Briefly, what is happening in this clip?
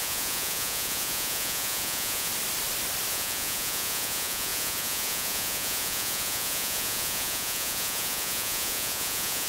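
Loud, steady static hiss like white noise, even and unbroken, brighter toward the high end: the sound of a faulty or dropped-out audio track rather than anything in the room.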